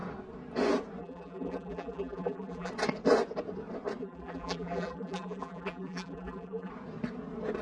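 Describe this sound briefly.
Close-miked eating of instant noodles.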